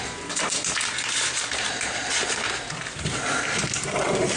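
Frozen butter being grated on a metal box grater over a bowl of flour: a run of irregular scraping, scratchy strokes that grow louder about four seconds in.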